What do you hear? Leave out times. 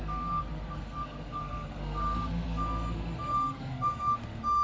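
A rear-loader garbage truck's diesel engine revs as the truck pulls away.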